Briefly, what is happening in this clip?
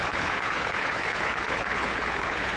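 Audience applauding.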